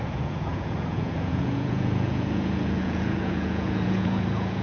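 A steady low engine hum, a vehicle or machine running somewhere near, growing a little louder over the first two seconds, over faint outdoor background noise.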